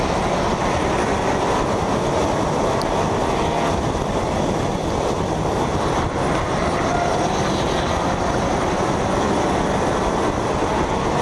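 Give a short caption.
Stock race car engine running hard at racing speed, heard from aboard the car, with a pack of other race cars around it: a loud, steady din of engine, wind and tyre noise.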